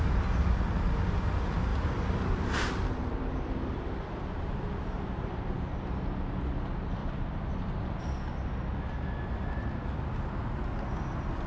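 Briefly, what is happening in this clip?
A Washington Metro train's low rumble.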